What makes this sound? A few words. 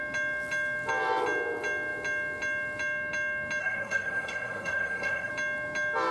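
crossing bell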